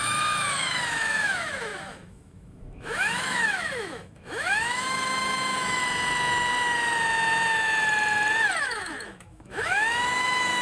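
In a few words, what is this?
electric drill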